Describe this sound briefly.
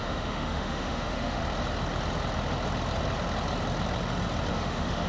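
Heavy diesel engine of earthmoving machinery running steadily with a low drone.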